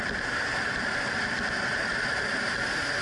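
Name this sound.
motorcycle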